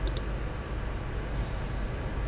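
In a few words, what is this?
computer mouse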